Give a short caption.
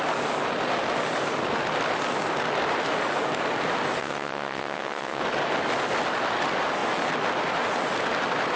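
Small open motorboat under way: its running motor and water noise under a steady, loud rush of wind on the microphone.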